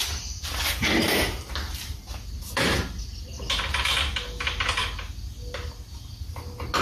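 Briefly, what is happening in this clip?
Hand tools and the metal parts of an old push reel mower being handled on a table as a wheel is taken off: a series of separate knocks, clunks and scrapes.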